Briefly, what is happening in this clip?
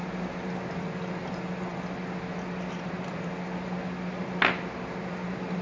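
Water bubbling in a glass dab rig as a long hit is drawn through it, over a steady low hum.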